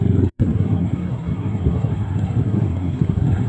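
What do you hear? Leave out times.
Motorcycle engine running with heavy wind and road noise, heard from on board while riding.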